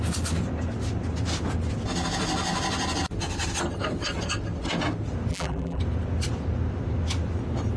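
Small hand saw cutting a thin wooden branch held in a vise: a quick run of short rasping strokes about two seconds in, then scattered clicks and knocks as the saw and the cut wood are handled.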